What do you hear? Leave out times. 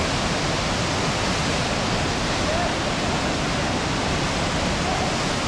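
Waterfall close by.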